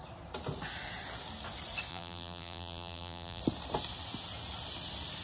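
Chuck eye steaks sizzling as they are laid on a cast iron grill grate heated to almost 700 degrees over charcoal. The sizzle starts suddenly about half a second in and holds steady, with a couple of light knocks near the middle as a second steak goes down.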